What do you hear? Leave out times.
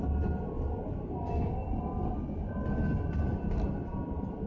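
Cabin noise of a moving battery-electric bus: a steady low road rumble with a faint electric-drive whine that drifts in pitch, and scattered rattles and clicks from the bodywork.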